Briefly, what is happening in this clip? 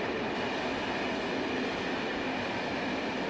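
Electric locomotive-hauled passenger train running past, its wheel-on-rail noise and a steady electric whine growing gradually louder as it approaches.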